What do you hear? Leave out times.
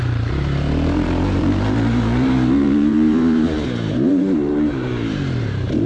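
2023 KTM 450 SX-F single-cylinder four-stroke motocross engine at racing speed, revving up and falling off again and again as the rider works the throttle and gears, heard close up from a helmet-mounted camera.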